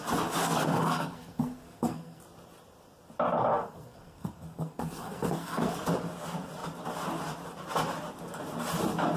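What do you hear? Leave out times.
A cardboard box being opened and unpacked by hand: cardboard flaps rustling and scraping, packing tape pulling loose.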